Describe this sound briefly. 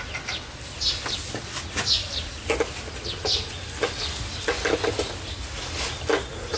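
Scattered light clicks and rustles of a baby monkey handling plastic bottles on a woven plastic mat, with a few faint bird chirps.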